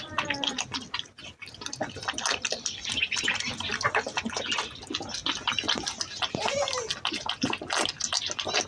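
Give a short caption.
A young goat kid sucking milk from a baby bottle's nipple: a run of quick, irregular wet smacking and clicking sounds of suckling.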